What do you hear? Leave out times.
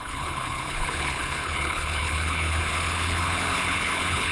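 Yamaha quad ATV engine running on a dirt trail ride.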